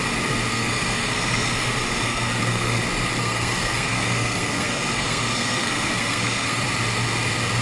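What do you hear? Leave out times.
Steady hum and hiss of running machinery, with a constant low drone underneath and no change throughout.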